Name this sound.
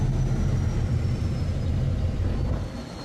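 truck engine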